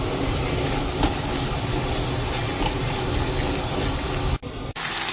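Sliced onion and brown sugar sizzling gently in olive oil in a frying pan over low heat, caramelising. A steady hiss that cuts out for a moment near the end and comes back slightly louder.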